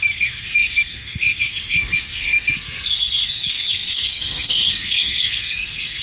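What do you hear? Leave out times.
Many birds chirping and calling over one another in a dense, high-pitched chorus that goes on without a break.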